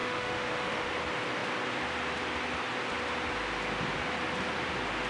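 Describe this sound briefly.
A steady, even rushing noise with a faint steady hum under it, like a large fan or air handler running.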